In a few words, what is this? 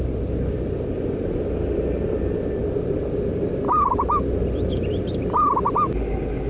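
zebra dove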